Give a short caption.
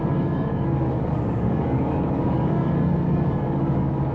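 A Solaris Urbino 12 city bus's DAF PR183 diesel engine and ZF six-speed automatic gearbox, heard from inside, pulling away and accelerating.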